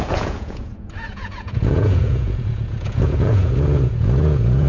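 A thud, then a motorcycle engine running and revving, its pitch rising and falling several times.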